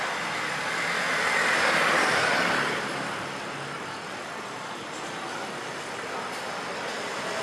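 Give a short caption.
Street traffic.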